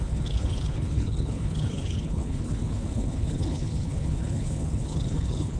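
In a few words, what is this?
cat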